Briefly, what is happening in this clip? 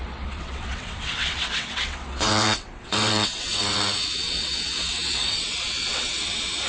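Electric tattoo machine buzzing.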